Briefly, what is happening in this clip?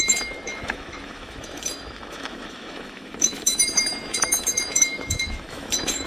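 Continuous rattling and crunching of movement along a dirt trail.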